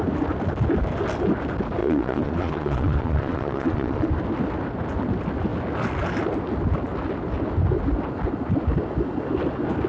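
Wind buffeting the microphone of a moving motorcycle, over engine and road noise: a continuous low rumble that surges in uneven gusts.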